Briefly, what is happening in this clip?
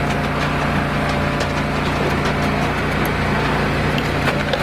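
Hydraulic log splitter running steadily under its engine while its ram drives hardwood rounds through the wedge, the wood cracking and splintering apart.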